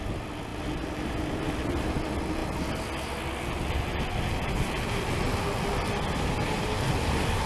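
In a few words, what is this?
wind noise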